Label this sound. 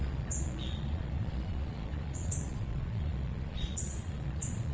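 bird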